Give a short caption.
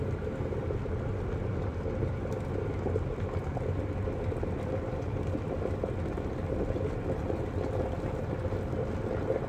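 Glass electric kettle at a rolling boil, the water bubbling steadily.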